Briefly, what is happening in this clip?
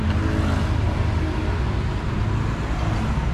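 Steady road traffic noise, the continuous low rumble of passing vehicles.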